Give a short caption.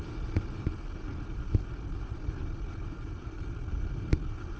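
Wind rumbling on the camera microphone while walking along a sandy beach with the surf close by, over a faint steady whine.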